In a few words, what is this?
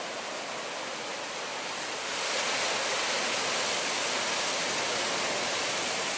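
ocean surf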